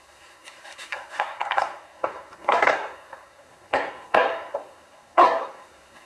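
A plunge router's base and small metal washers being handled and set down on a wooden workbench top: a handful of sharp, irregularly spaced knocks and clinks with softer ticks between.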